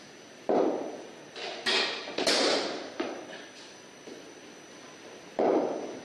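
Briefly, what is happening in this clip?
Cricket ball cracking off a bat and knocking against the walls and floor of an enclosed practice net, with a ringing echo after each knock. Two deliveries are heard, each a cluster of four or five sharp knocks.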